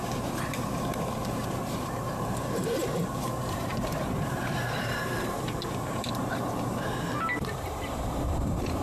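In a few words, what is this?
insects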